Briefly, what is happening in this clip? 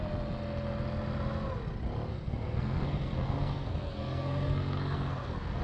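Quad bike engine running and revving as it is ridden over sand, its pitch rising and falling with the throttle.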